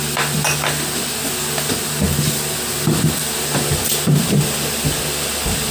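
A small cup clinks a few times as it is set down on a tabletop, followed by several dull knocks and bumps against the table, over a steady low hum.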